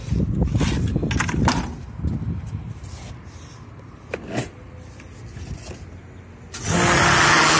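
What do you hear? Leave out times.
Pressure washer running with a steady motor hum and the hiss of its jet spraying dirt off an air cooler's louvered panel.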